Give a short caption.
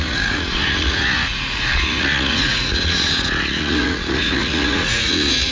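Dirt bike engine revving up and down repeatedly as it is ridden hard over an off-road race course, with scattered clicks and knocks.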